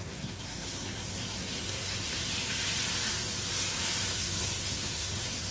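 Kitchen tap running into a sink as hands are rinsed under it, getting louder about one and a half seconds in, over the steady sizzle of halibut pan-roasting.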